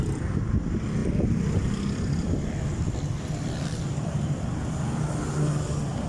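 Steady low rumble of a car engine running, mixed with street traffic noise.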